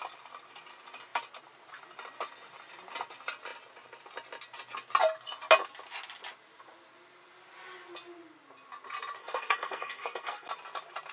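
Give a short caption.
Stainless steel containers and a threaded rod being handled and fitted together: irregular metallic clinks, taps and scrapes.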